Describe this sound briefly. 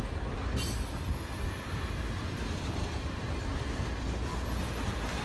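Freight train of covered grain hopper cars rolling past: a steady heavy rumble of steel wheels with rhythmic clacking over the rail joints, and a few brief high wheel squeals.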